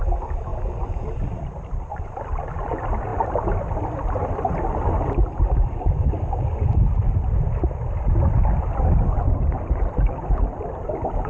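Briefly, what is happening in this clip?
Muffled underwater water noise heard through a submerged camera: low, rumbling churn of water that surges and eases irregularly as the snorkeler swims and kicks.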